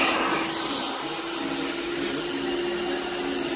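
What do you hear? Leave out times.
Kärcher Puzzi 10/1 spray extractor's vacuum motor running with a steady hum and hiss as the upholstery nozzle sucks water and dirt out of a fabric car seat. A few times the hiss swells briefly, as the nozzle is drawn across the fabric.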